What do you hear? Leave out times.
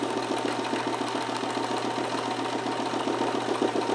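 Kenmore 158.1914 sewing machine running at a fast, even stitch for free-motion embroidery, a steady motor hum under the rapid needle strokes.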